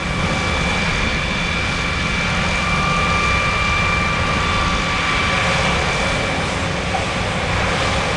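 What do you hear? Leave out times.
Dump truck's diesel engine running as it raises its tipper bed and drops a load of earth.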